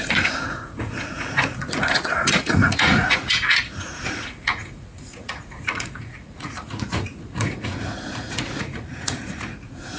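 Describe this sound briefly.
Cables being pushed and tucked by hand around a CPU cooler's pump block inside a PC case.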